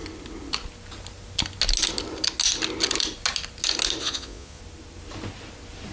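Plastic eyeglass frames clicking and tapping against one another as another pair is pushed on over a stack of glasses and adjusted by hand: a flurry of light clicks over about three seconds.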